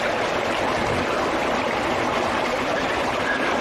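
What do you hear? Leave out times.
Mountain creek flowing, a steady sound of running water.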